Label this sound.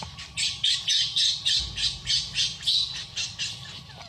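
monkey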